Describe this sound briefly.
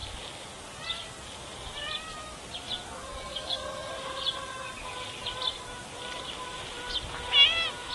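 Domestic hen singing.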